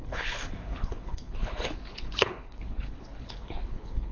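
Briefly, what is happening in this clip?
Close-miked slurping of noodles from a paper cup, in loud sucking pulls of air and broth, with wet lip smacks and chewing clicks in between.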